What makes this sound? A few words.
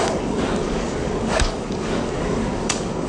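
walrus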